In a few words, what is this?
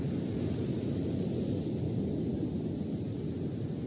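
sea waves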